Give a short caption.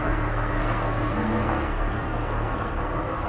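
Steady city street ambience: a continuous low rumble of road traffic.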